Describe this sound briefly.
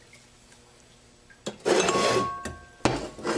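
Steel clutch plates and clutch drums from a Ford 6R80 automatic transmission clinking and clattering against each other and the workbench as they are handled and set down, in a few short clusters with quiet stretches between.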